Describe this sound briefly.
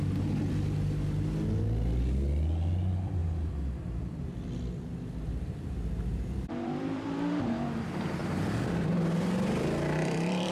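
Performance car engines revving hard and accelerating away one after another, their pitch climbing and dropping back with each gear change.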